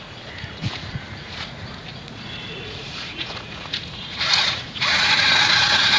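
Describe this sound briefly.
Small wheeled robot's drive motors whirring with a high gear whine as it drives over gravel.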